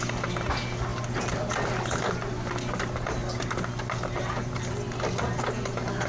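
Pigeons pecking grain from a plastic feeder tray: irregular, quick taps and clicks.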